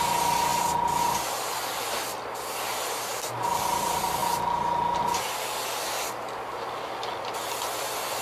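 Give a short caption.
Airbrush hissing as it sprays paint in short passes, with brief breaks between them.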